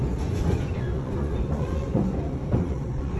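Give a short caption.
Subway train car heard from inside while running: a steady low rumble with a few short knocks from the wheels and car body.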